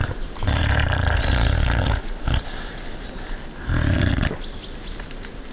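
European badger making odd, rough calls from inside its sett: a burst at the start, a longer one lasting about a second and a half, and a shorter one about four seconds in.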